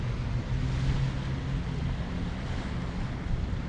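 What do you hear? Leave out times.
Steady wind noise on the microphone over a wash of small waves on the beach.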